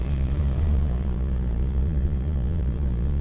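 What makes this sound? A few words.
car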